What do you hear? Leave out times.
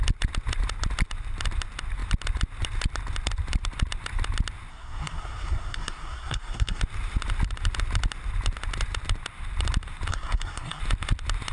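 Scott Scale 29er hardtail mountain bike riding downhill.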